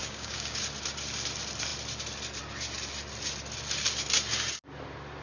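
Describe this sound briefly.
Aluminium foil crinkling and rustling as it is crimped around the rim of a cooking pot to seal it for dum cooking, a dense irregular crackle over a steady low hum.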